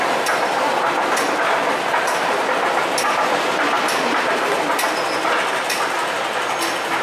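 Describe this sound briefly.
Metro station interior ambience: a steady hubbub.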